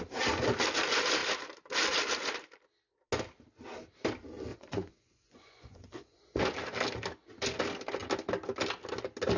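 Ice cubes clattering and crunching against each other and the plastic walls of a refrigerator's ice bin as the bin is handled and the ice moved about by hand. The sound comes in bursts, with a quieter stretch near the middle.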